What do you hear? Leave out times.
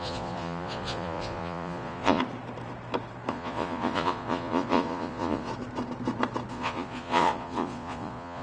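Irregular small clicks, taps and rubbing of hands working plastic car trim and a trim clip into place.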